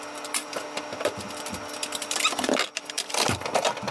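Scattered light clicks, taps and handling noises of someone working around a kitchen counter, over a faint steady hum.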